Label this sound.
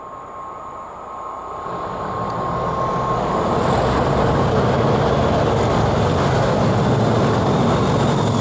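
diesel locomotive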